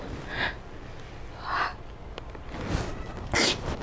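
A woman crying without words: faint sniffles and breaths, then one loud, sharp sniff about three and a half seconds in.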